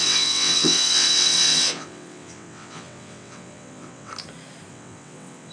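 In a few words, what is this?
power drill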